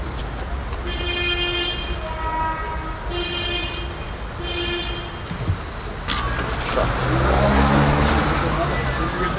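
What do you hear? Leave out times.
Outdoor crowd and street ambience with a steady low traffic rumble and scattered faint clicks.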